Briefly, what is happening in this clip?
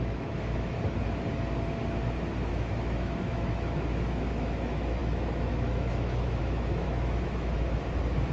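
Running noise inside a Tokyu 8500 series subway car with Hitachi chopper control, heard in the tunnel: a steady rumble of wheels and motors.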